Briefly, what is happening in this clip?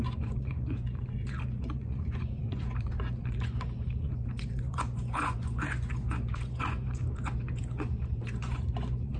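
Close-miked chewing and crunching of crispy curly fries: many small crisp crackles.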